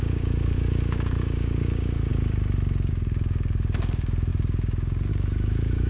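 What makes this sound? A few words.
motorcycle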